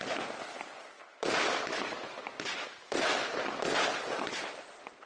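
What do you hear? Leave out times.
A 120-shot, 25 mm compound fireworks cake (NICO 'Harder! Faster! Louder!') firing shot after shot in its first phase of silver glitter mines and coloured palm bursts.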